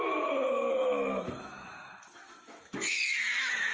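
A man's loud, drawn-out yell that falls steadily in pitch over about a second and a half, then a shorter, higher-pitched cry about three seconds in.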